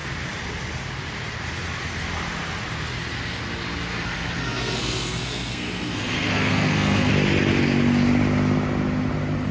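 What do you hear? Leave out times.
Road traffic.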